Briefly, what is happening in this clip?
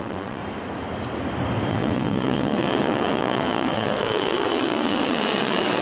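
Boeing C-17 Globemaster III's four Pratt & Whitney F117 turbofan engines at takeoff power as it lifts off and climbs overhead.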